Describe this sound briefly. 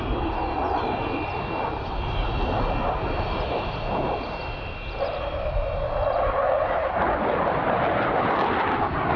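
Saab 35 Draken's afterburning turbojet during a flying display.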